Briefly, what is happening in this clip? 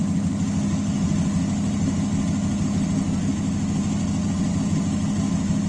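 A 320-cubic-inch Buick straight-eight racing engine running steadily at a fast idle.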